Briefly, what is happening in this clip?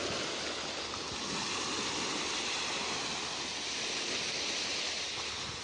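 Sea surf.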